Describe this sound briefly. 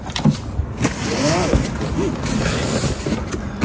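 Handling and movement noise inside a car's rear seat.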